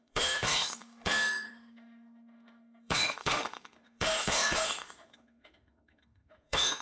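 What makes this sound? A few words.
pistol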